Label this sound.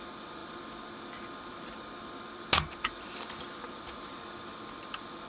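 hand tools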